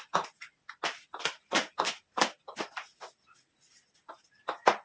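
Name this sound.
footsteps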